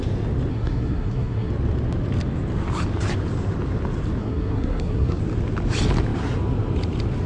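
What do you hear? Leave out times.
Steady low rumbling noise of wind and heavy rain on the microphone, with a few brief sharp clicks or taps.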